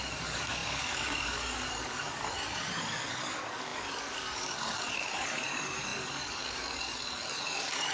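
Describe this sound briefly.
Toy remote-control racing car driving across a tiled floor: a high whine that rises and falls in pitch again and again as the car speeds up and slows down.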